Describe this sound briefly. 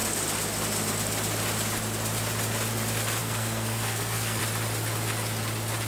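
A 1960s John Deere 95 combine running steadily while harvesting corn.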